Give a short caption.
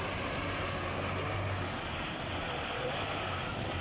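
Leyland tanker truck's diesel engine running with a steady low hum as the truck manoeuvres slowly.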